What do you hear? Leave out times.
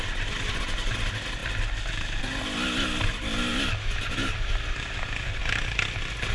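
Dirt bike engine running over rough ground, its pitch rising and falling as the throttle opens and closes, with heavy wind rumble on the microphone.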